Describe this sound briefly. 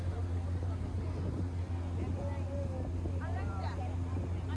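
Tour boat's engine running with a steady low drone as the boat moves across the harbour, with people talking over it.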